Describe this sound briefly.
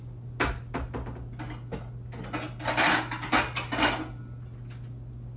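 Dishes and kitchen utensils knocking and clattering as floured steak slices are handled.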